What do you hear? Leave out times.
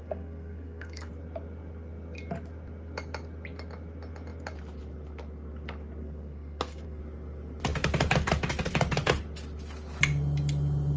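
Scattered light clicks and taps of a wooden spoon against a small glass bowl as a soy-sauce mixture is stirred, over a low steady hum.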